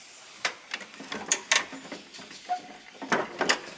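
Several short, sharp clicks and knocks from the metal parts of a John Deere 1790 planter row unit being handled and moved by hand, the loudest near the end.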